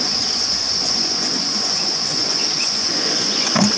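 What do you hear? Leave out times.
Steady, high-pitched drone of insects trilling in the grass, unbroken throughout.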